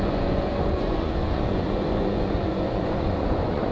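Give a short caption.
Riding on a KTM Duke 125: its single-cylinder engine running at a steady speed under heavy wind noise on the rider's microphone.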